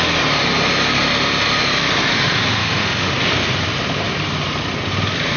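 Motorcycle running at low speed with a steady rushing noise as it rides across the steel loading ramp onto a ferry's vehicle deck.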